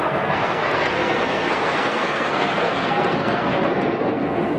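Jet aircraft of an aerobatic display team flying overhead trailing coloured smoke: a steady, even rushing engine noise with no breaks.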